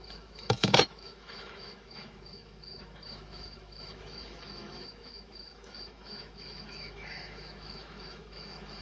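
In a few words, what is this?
cricket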